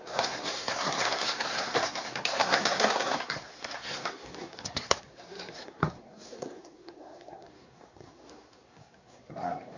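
Cloth tea towel rustling loudly for a few seconds as it is handled and spread out on a worktop. Then come a few light knocks and quieter handling noises.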